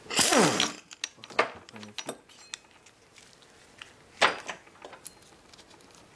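Impact wrench run in one short burst of about half a second, its whine falling as it stops, spinning the nut off a Puch Maxi E50's ignition flywheel rotor. Light metal clinks follow as the loosened nut and parts are handled.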